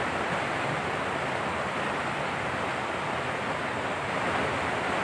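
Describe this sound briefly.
Steady rush of flowing river water.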